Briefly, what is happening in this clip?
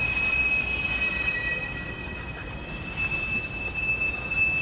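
Freight train of tank cars rolling slowly past over a low rumble, its wheels squealing on the rails in several steady high-pitched tones.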